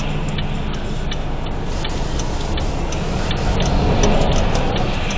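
Turn-signal indicator ticking steadily inside a car's cabin, signalling a left turn while the car waits for oncoming traffic, over the low hum of its engine. Passing traffic grows a little louder near the end.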